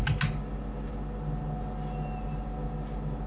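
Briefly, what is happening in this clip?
Computer keyboard keys and mouse buttons clicking here and there, singly and in short clusters with pauses between, over a steady low hum.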